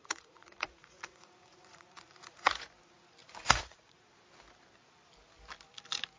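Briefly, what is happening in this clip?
Knife blade cutting into a durian's spiny husk and the husk being pried apart: a series of irregular sharp cracks and clicks.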